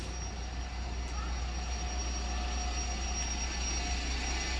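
Town-centre road traffic: a vehicle's engine running close by, a steady low rumble under a rushing noise that swells over the first second or so and then holds.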